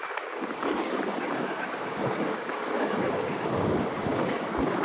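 Wind buffeting the microphone of a phone held out of a moving passenger train, over the steady rush of the train running along the track. The low gusts grow heavier after about the first second.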